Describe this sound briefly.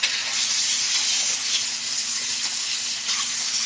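Gloved hands handling large raw pork shoulders in a stainless-steel tub: repeated wet slaps, squelches and crinkles of meat and plastic wrap.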